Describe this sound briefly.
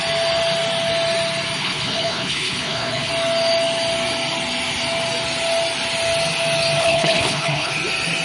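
Handheld electric paint spray gun running: a steady motor whine with the hiss of the spray.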